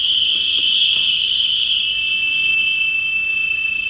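Crickets chirring in a steady, high, unbroken chorus.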